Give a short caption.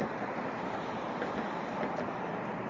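Steady road traffic from cars passing on a street.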